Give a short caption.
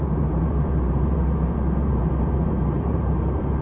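Steady cabin noise of a Boeing 737-700 airliner in flight, heard from a window seat beside its CFM56-7B engine: a low, even engine drone under a constant rush of air, with a faint steady high tone.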